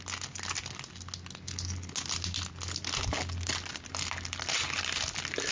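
Plastic shrink-wrap on a deck of game cards crinkling and tearing as it is handled and peeled off: scattered sharp crackles, loudest about two seconds in and again near five seconds.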